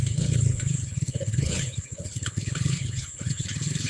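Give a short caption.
A small engine running steadily, a rapid low putter.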